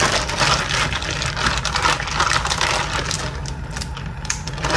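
Plastic zip-top bag crinkling and rustling in the hands as chicken pieces go into it, a steady run of irregular small crackles.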